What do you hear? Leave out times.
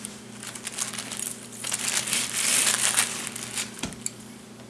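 Packaging crinkling and rustling as it is handled by hand, in two bouts, over a steady low hum.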